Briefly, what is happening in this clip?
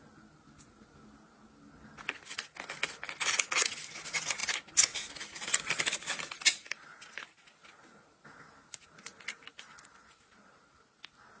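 Fingernails and fingers handling cosmetic containers and packaging, an irregular run of sharp clicks and taps on hard plastic and glass with softer rubbing in between.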